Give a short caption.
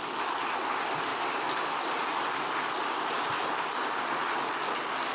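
Audience applauding.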